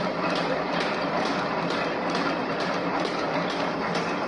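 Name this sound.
paper bag machine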